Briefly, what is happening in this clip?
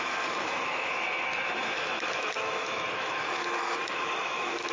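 HO-scale model train running along the track, its motor and gears whirring steadily, with irregular sharp clicks as the wheels cross rail joints and turnouts.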